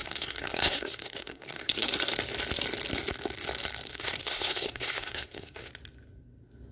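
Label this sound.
packaging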